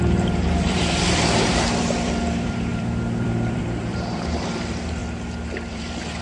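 A motorboat engine drones steadily offshore and slowly fades away, with a wave washing in about a second in.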